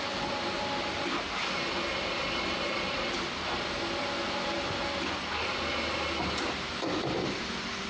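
Cold-press pizza dough opening machine running, a steady mechanical hum with a few knocks while its press head holds down on the dough. About seven seconds in there is a louder clunk and rattle as the head lifts, and after that the hum settles to a single tone.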